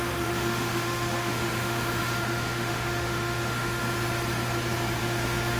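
DEK Horizon 02i stencil printer running idle: a steady low hum with a fainter steady whine and fan noise above it, unchanging throughout.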